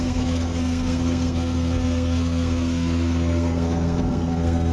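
Motorboat engine running at a steady, unchanging pitch, heard from on board, over a steady hiss.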